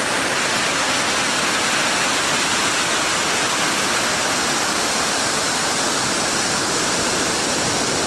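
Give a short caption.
Running water: a small spout of water pouring steadily from a stone channel.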